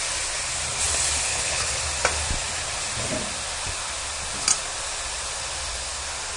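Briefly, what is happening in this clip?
A steady hiss.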